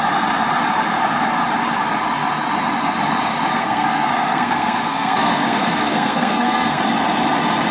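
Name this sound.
blowtorch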